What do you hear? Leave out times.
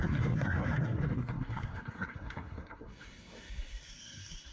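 Scuba diver breathing through a regulator underwater.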